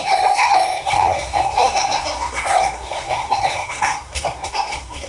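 A child laughing and calling out in a high voice, with a couple of sharp clicks a little over four seconds in.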